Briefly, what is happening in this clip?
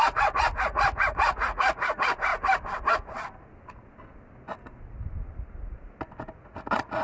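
Hacksaw cutting through a bamboo pole.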